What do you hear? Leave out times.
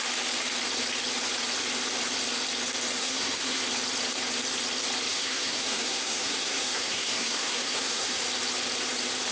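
Hot oil sizzling steadily in a small electric countertop deep fryer as floured jumbo shrimp are dropped in, with a few brief clicks and a steady low hum underneath.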